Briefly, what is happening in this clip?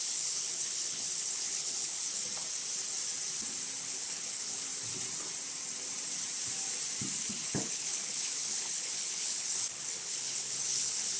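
Chicken pieces and chopped carrot and peppers sizzling steadily in a frying pan.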